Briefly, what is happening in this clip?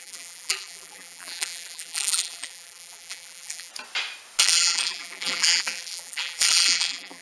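Ratchet wrench working the main bearing cap bolts on a Ford Duratec 2.3 four-cylinder block during teardown: light ratchet ticking.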